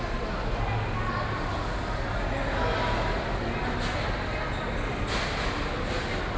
Xinyi District, Taipei City, Taiwan - SoundWalk